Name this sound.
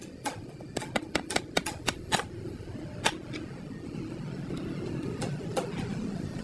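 wooden crate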